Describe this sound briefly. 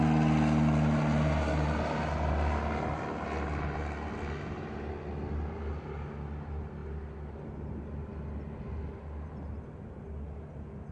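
Single-engine Cessna 172 piston engine and propeller at takeoff power, growing louder as the plane rolls and lifts off.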